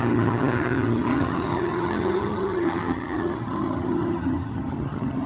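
Several pickup trucks racing together, their engines running hard and revving, the pitch rising and falling as they accelerate and lift off.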